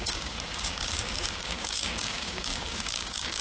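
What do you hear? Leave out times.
Mountain bike ridden fast along a dirt woodland trail: a steady low rumble of tyres and air over the microphone, with several sharp clicks and rattles from the bike as it goes over bumps.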